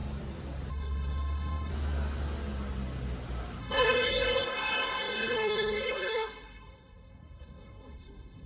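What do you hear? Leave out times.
A passing motor vehicle's low rumble builds.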